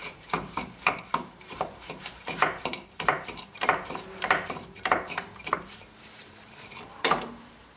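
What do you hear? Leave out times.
Hand tools clinking and knocking against the metal backing plate and wheel cylinder of a rear drum brake, a run of short irregular knocks.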